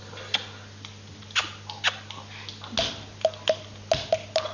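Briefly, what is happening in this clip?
Mouth clicks and pops made with the lips and hands at the cheeks: scattered sharp clicks.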